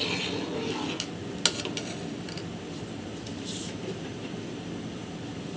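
Two sharp metallic clicks of utensils against an aluminium cooking pot, one at the start and one a little under two seconds in, over a steady low rumble; a short rustle near four seconds as roasted vermicelli goes into the milk.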